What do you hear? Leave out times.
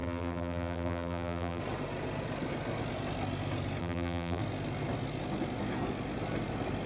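Caterpillar D9H crawler dozer's diesel engine, a Caterpillar D353 turbocharged six-cylinder, running steadily at idle.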